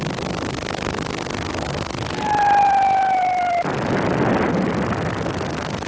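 Whistle of an incoming artillery shell falling slowly in pitch for about a second and a half, cutting off suddenly into a short burst of noise as it lands. All of it sits over a steady hiss.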